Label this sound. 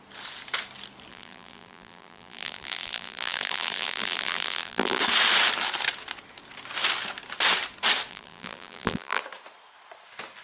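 tissue paper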